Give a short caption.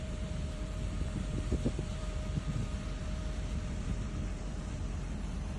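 A tanker's deck machinery running with a steady low rumble and a constant hum, with wind on the microphone.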